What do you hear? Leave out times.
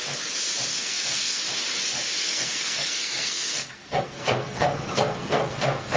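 Saxon class I K narrow-gauge steam locomotive No. 54 moving off.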